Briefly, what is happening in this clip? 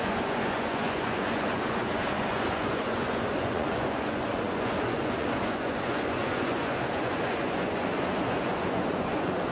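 Steady rushing, churning water noise from an activated-sludge sequencing batch reactor tank being aerated.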